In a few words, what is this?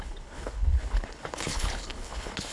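footsteps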